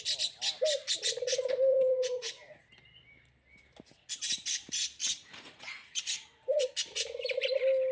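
Captive ringneck doves cooing: low, rolling coos near the start, about a second in, and a longer one later on, each dropping slightly in pitch at the end. Quick runs of sharp, high chirps sound between the coos.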